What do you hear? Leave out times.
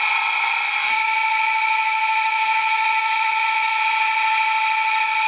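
Motors of a CNC-driven Unimat lathe running, heard as a steady high-pitched whine of several tones while the lathe turns a wooden part.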